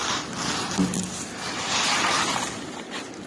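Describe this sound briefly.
Severe summer thunderstorm.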